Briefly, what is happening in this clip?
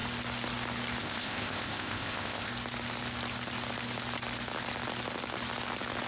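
Heavy downpour of rain pouring onto pavement and a parking lot: a dense, steady hiss of drops with individual drop ticks close by, over a steady low hum.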